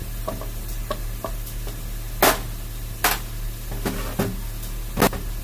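Light clicks and taps with three sharper metal knocks as a bare two-cylinder engine block and the tools around it are handled. A steady low hum runs underneath.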